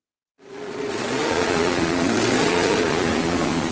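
Car engine revving over a loud rush of noise, swelling in about half a second in, its pitch rising and falling.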